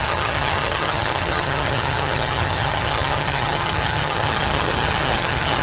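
Opel Astra G ECOTEC petrol engine, converted to run on LPG as well, idling steadily with an even hum.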